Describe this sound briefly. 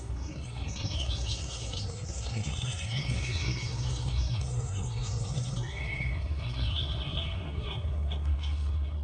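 Small songbirds chirping and trilling, with a few short slurred whistles, over a steady low rumble.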